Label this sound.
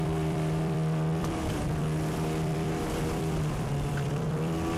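outboard motor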